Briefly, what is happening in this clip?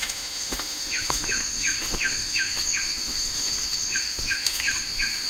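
Steady high-pitched insect drone of cicadas or crickets.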